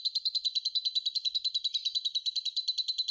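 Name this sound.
songbird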